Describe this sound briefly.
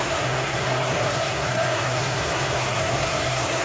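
Volkswagen Golf Mk5 1.6 petrol engine with about 190,000 km on it, idling steadily, heard close up in the open engine bay.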